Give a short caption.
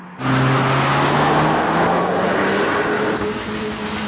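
2021 Audi S3 Sportback's turbocharged 2.0 TFSI four-cylinder engine running under hard acceleration, its pitch climbing and dropping back several times.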